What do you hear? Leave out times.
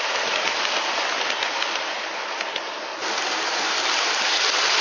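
Hornby OO gauge live steam locomotive running on its track.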